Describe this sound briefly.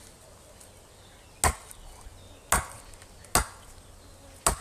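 Axe chopping wood: scattered sharp strikes with some rustling of handled poles between them.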